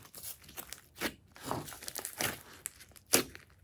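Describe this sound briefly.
Hands squishing and kneading glossy slime with foam beads mixed in: irregular wet pops, clicks and crackles as the slime is stretched, folded and pressed.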